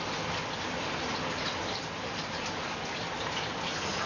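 Restaurant kitchen griddle sizzling: a steady hiss with scattered small crackles.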